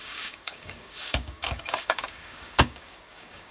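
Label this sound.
cordless drill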